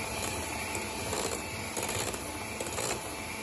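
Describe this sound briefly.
Electric mixer running steadily at top speed, its whisk beating a thickening zefir mass until it wraps around the whisk.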